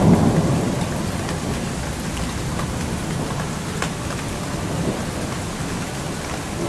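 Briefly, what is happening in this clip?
Steady rain with two long rolls of thunder.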